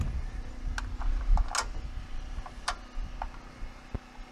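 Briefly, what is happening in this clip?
Sharp knocks and clacks of wood framing as a stud wall section is stood up and fastened.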